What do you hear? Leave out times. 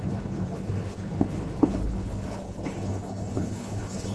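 Gram flour poured from a steel plate into hot ghee in a pan, with a faint sizzle of the bubbling ghee. A few light clinks of the metal plate against the pan.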